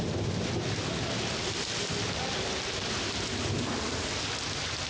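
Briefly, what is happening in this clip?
Heavy rain pouring down steadily in a dense hiss.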